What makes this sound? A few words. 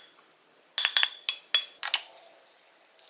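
kitchen scissors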